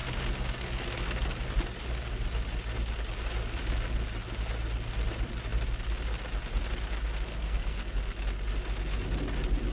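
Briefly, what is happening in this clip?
Heavy rain falling on a moving car, heard from inside the cabin over a steady engine hum and the rumble of tyres on the wet road.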